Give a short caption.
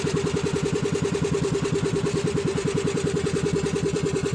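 Outrigger fishing boat's (bangka's) engine running steadily at trolling speed, with a fast, even beat.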